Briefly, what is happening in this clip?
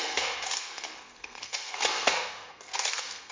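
A Nerf foam-dart blaster firing again and again, a sharp clack and pop with each shot, with foam darts landing on a tile floor.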